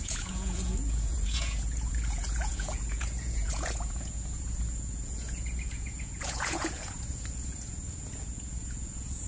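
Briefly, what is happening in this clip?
Soft splashing and trickling of pond water stirred by a person swimming and wading through it, with a couple of brief sharp ticks.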